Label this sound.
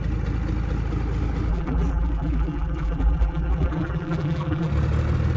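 diesel engine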